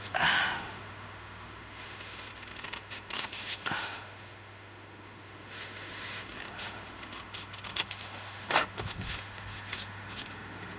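Scissors cutting paper or card in irregular snips, with the paper rustling now and then as it is handled.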